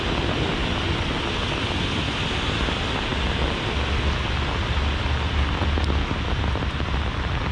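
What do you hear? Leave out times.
Heavy rain falling steadily and pattering on hard surfaces.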